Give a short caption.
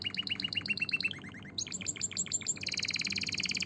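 Domestic canary singing: a run of high, rapid trilled phrases broken by short pauses.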